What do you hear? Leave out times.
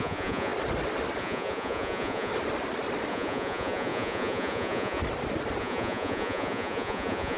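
Heavy rain falling steadily, a dense even hiss of downpour.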